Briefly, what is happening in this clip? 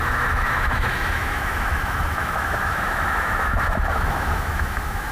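Steady wind and road rumble picked up by a bicycle-mounted camera while riding on pavement.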